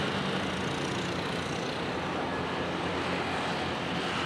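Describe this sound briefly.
Twin jet engines of an Airbus A330 at takeoff power.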